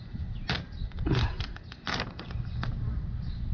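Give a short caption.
Clear transfer film of a vinyl sticker crackling and clicking against a plastic kayak hull as it is pressed and smoothed on by hand.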